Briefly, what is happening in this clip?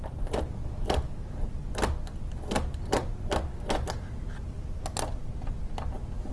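Irregular clicking and crackling from an old HO scale locomotive's open-frame motor straining to turn under power while the loco is pushed along the track; it bounces on the rails and is throwing sparks at a badly worn commutator.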